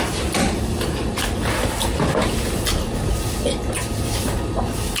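A person chewing a soft barbecue pulled pork slider with the mouth close to the microphone: faint, scattered wet clicks and smacks, a couple of them a little louder.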